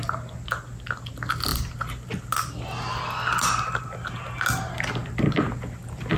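Puppy chewing and crunching a hard, crumbly chew treat: irregular crunching bites, with a couple of louder crunches near the middle.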